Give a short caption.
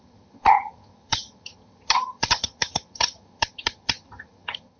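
Small plastic containers and caps handled with acrylic nails, clicking and snapping.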